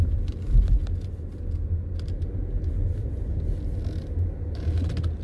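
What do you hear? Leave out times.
A car driving along a road: a steady low rumble of the moving vehicle.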